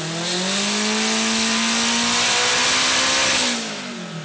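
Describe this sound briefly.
Turbocharged Acura Integra engine running on a chassis dyno.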